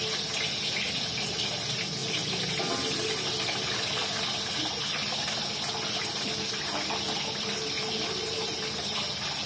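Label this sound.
frying oil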